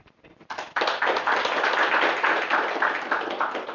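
An audience clapping as a talk ends. The applause starts about a second in as dense, many-handed clapping and dies away near the end.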